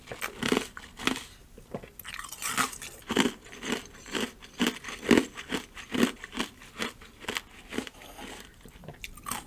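Close-miked mouth crunching ice cubes, about two crunches a second.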